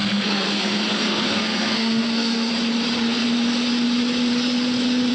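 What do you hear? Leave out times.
Eurocopter AS350 B3 helicopter running on the ground with its main rotor turning: a steady rush of rotor and engine noise.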